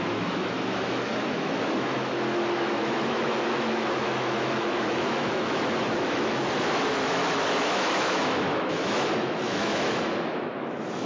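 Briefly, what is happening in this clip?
Modified pulling tractor's supercharged engines running at full power under load as it drags the weight-transfer sled.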